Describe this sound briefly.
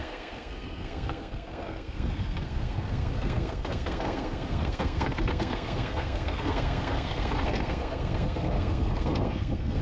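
Canyon Spectral AL 6.0 full-suspension mountain bike riding down a dusty, rocky singletrack, heard from a chest-mounted camera. The tyres roll over loose dirt and stones, and the bike rattles and knocks over the bumps. Wind rumbles on the microphone throughout.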